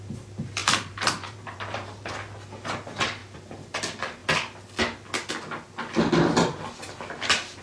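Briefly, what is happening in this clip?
Clear plastic carrier sheet of heat transfer vinyl crackling and crinkling as it is rubbed with a squeegee and peeled off a wood panel.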